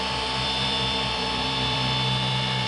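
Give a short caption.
Milwaukee cordless orbital polisher running steadily under load, its foam pad buffing finishing sealant and perfecting cream into the oxidised paint of a truck hood. It makes a steady high whine over a low hum.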